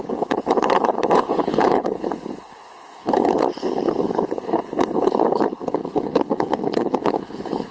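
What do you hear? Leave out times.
Wind buffeting the camera microphone: a loud, gusting rumble that rises and falls unevenly.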